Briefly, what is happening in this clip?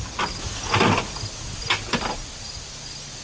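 Insects chirping in a steady, even rhythm.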